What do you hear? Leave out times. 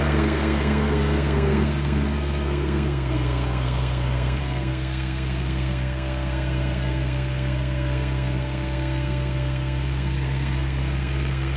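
Diesel engine of a compact construction machine running steadily.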